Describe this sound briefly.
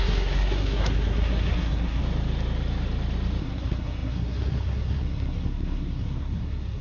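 John Deere tractor's diesel engine working under load with a stubble plough, growing louder as it approaches.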